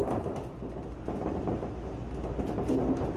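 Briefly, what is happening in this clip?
Shonan Monorail 5000-series suspended train running on its rubber tyres, heard from inside the cab.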